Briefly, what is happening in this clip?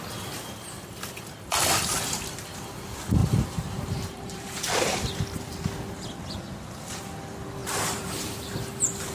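Floodwater sloshing and splashing in several short swishes.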